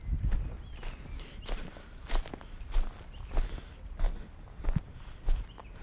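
Footsteps of a person walking over a dirt track strewn with dry bark and leaf litter, a crunching step about every two-thirds of a second.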